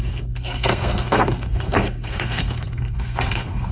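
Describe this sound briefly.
Pages of a hardcover picture book being handled and turned: a handful of brief paper rustles and crinkles.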